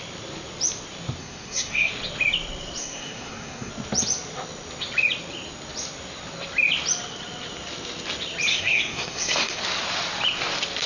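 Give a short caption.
Wild birds chirping.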